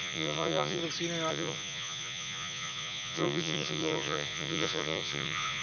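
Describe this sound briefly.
A large flock of young broiler chickens chirping together as a continuous, dense high-pitched chatter.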